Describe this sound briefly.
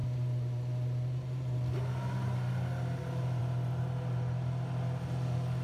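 Formula 1 engine idling steadily at a high, even pitch.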